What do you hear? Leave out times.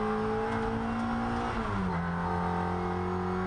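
Classic Mini rally car's four-cylinder A-series engine, heard from inside the cabin.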